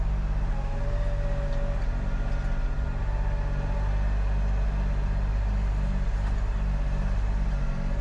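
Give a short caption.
Sany zero-swing excavator's diesel engine running steadily under working load, heard from inside the cab. A thin whine comes and goes over it, and a few sharp clicks stand out.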